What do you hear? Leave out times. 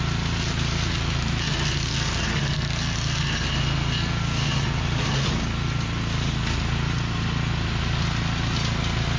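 Honda GXV390 single-cylinder overhead-valve engine of a Little Wonder walk-behind brush cutter running steadily under load as it is pushed through brush, with occasional sharp knocks.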